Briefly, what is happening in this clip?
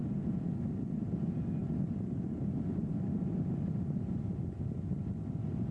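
Tow boat's engine running steadily at speed while pulling water skiers, heard from aboard the boat, mixed with the rush of wind and water.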